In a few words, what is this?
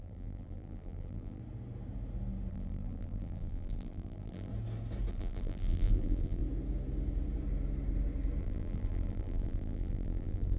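vehicle engine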